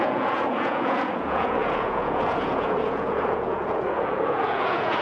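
Loud, steady jet aircraft engine noise, a dense rushing sound with a higher hiss growing near the end.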